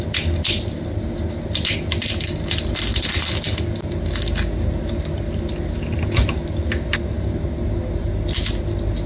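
Crisp, thin layers of homemade baklava crunching and crackling as the pastry is broken into: a few single crunches, a dense run of crackling about two and a half seconds in, then scattered crunches. The crackle is the sign of well-baked, thin layers that stay crisp after soaking up their syrup.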